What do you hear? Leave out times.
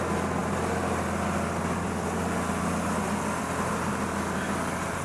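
John Deere 8440 tractor's turbocharged six-cylinder diesel running steadily while pulling a disc harrow.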